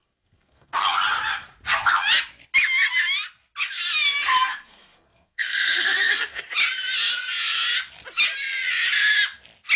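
A small dog squealing and whining in a string of high, wavering cries, each up to about a second and a half long.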